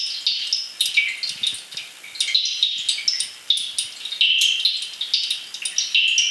Soundscapes > Indoors
Heater Waterdrops ContactMic
Waterdrops inside my heater. Recorded with a Contact Microphone and a Tascam Recorder. Editing: EQ and Compression.
Heater, Droplets, Water, Drops, Contact, ContactMicrophone